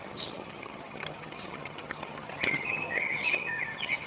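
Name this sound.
blackbird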